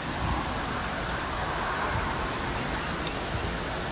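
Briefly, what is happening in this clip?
Insects trilling in a steady, high, unbroken chorus.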